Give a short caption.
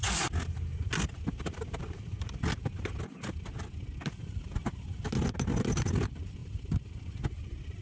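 Power drill boring into the steel body panel in repeated short bursts, drilling out spot welds to free the rusted top dash rail, with metal-on-metal clatter and knocks between the bursts.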